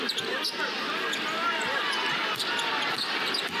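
A basketball being dribbled on a hardwood arena court, sharp bounces over a steady crowd hum.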